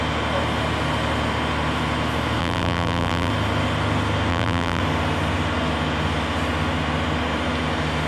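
NSWGR 32 class 4-6-0 steam locomotive standing with steam up: a steady hiss of escaping steam over a low, even hum.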